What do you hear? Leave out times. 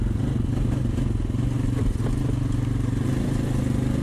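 Single-cylinder engine of a 2014 Honda Rancher 420 DCT four-wheeler running under way at a fairly steady pitch, with only small changes in throttle.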